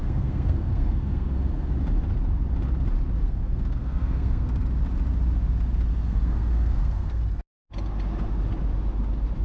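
Engine and road noise heard inside a moving car's cabin: a steady low rumble that cuts out completely for a moment about three quarters of the way through.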